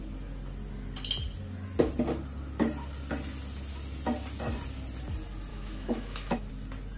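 Wooden spatula stirring onions and spice powders frying in a wok, scraping and knocking against the pan about nine times over a quiet, steady sizzle.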